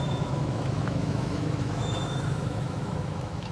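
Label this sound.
vehicle engine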